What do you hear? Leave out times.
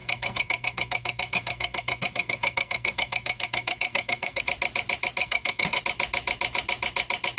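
Failed Lutron HomeWorks Illumination dimmer module chattering with a rapid, even run of clicks, which the service technicians presume is its air-gap relay going nuts.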